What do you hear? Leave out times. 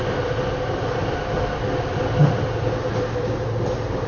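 SEPTA regional rail train heard from inside the passenger car while it runs: a steady rumble and hum of the wheels and running gear.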